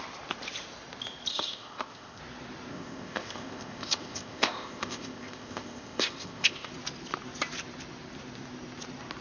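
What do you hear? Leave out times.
Tennis rally on a hard court: irregular sharp pops of racket strings hitting the ball and the ball bouncing, mixed with players' footsteps, over a low steady hum.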